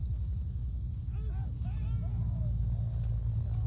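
Steady low rumble of idling vehicle engines, with faint background voices in the middle.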